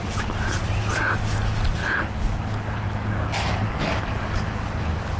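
Footsteps and small knocks as garbage is thrown into a bin, with two sharp clacks about three and a half seconds in, over a low steady hum.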